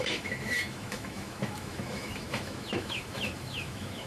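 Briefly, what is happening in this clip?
Metal pots, bowls and utensils clinking and knocking at irregular intervals as food is handled.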